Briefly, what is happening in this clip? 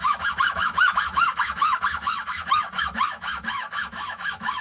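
A 4 mm round chainsaw file rasping band grooves into the fork tips of a birch plywood catapult in quick back-and-forth strokes.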